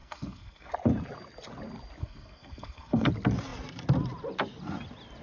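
Several hollow knocks and thumps of people and gear shifting against a canoe hull as the loaded canoe is landed at the shore, with a cluster of knocks about three to four seconds in.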